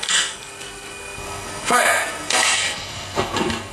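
Two sharp cracks from a homemade coilgun rifle firing, its capacitor bank discharging through the coil: one a few tenths of a second in, the other about two and a half seconds in, just after a shouted "Fire!".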